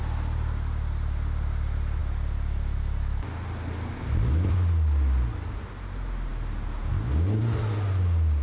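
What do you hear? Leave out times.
A Honda Civic Type R's 2-litre VTEC turbocharged four-cylinder engine is heard through its tri-exit exhaust.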